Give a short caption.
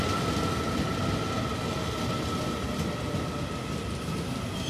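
Taiwan Railway EMU800 electric multiple unit rolling into the station and slowing.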